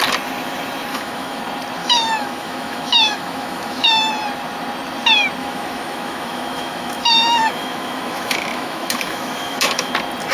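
Domestic cat giving five short, high, slightly falling meows a second or so apart, then a few sharp knocks and a brief brushing sound near the end as it paws at the computer tower.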